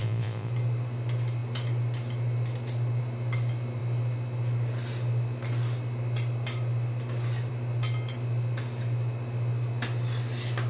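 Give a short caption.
Two metal spatulas chopping and scraping ice cream mixture on a stainless steel cold plate: quick metallic taps and scrapes in an uneven rhythm, over a steady low hum.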